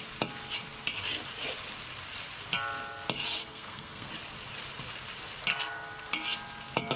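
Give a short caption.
Chopped onion, garlic and ginger sizzling in oil in a wide metal wok, with a metal spoon scraping and clinking against the pan as it is stirred. There are short stretches of steady ringing.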